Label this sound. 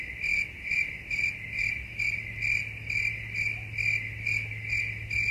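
cricket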